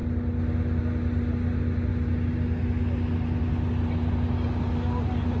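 Heavy truck diesel engine running steadily at a constant speed, a loud even hum, from the wrecker trucks rigged with cables to winch out the fallen truck.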